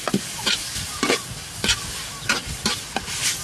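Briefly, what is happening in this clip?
A metal spatula and ladle clinking and scraping against a steel wok, in irregular strikes, as noodles and shrimp are stir-fried over a steady low sizzle.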